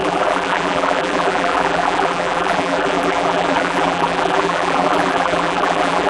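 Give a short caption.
Steady rushing of flowing creek water, an even hiss with no separate splashes or calls.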